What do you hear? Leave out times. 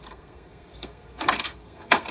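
Irregular metallic clicks, clinks and scrapes of a screwdriver working at a screw and knocking against the metal parts inside a table saw's blade housing, in uneven clusters.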